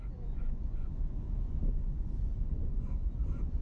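Steady low rumble of a car's engine and road noise heard inside the cabin, with faint voices over it.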